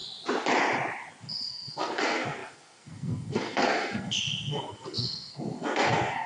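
A squash rally: the ball is struck and hits the walls with a sharp knock every second or two, each ringing briefly in the court. Short high-pitched squeaks of court shoes on the floor come between the strikes.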